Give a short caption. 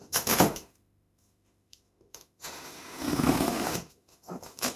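A cardboard box being opened with a utility knife.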